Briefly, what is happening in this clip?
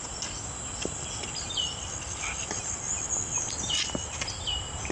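Outdoor field ambience: a steady high insect drone.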